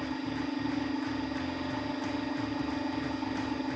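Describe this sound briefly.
Mackma BM76 rotary draw tube bender running, its drive turning the bend die to draw a 60.3 x 3 mm stainless steel pipe around it: a steady mechanical hum.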